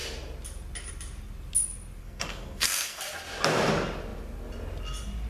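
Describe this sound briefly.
Cordless DeWalt power driver running in several short bursts, spinning out the bolts that hold the two halves of a Ford 4R100 transmission front pump together.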